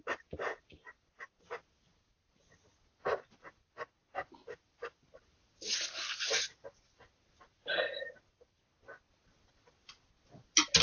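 Short scratchy strokes of a wax burnishing pencil rubbed hard over coloured pencil on paper, two or three a second, heard over a Zoom call. A brief hiss comes a little past halfway.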